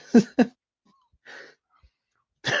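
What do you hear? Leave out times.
A man coughing.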